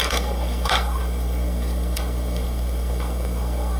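Small clicks and ticks of paper sticker handling: a sticker peeled off its sheet and pressed onto a planner page, with one sharp tick about a second in, over a steady low hum.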